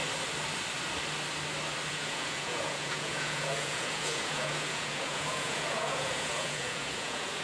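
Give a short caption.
LNER Class A4 Pacific steam locomotive 60019 'Bittern' standing at rest, its steam hissing steadily, with a low steady hum beneath.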